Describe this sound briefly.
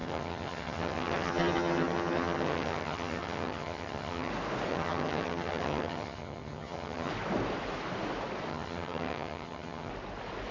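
Calm sea washing onto the shore.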